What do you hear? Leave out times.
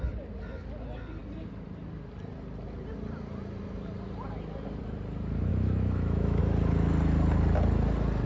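A motorcycle riding through deep floodwater close by.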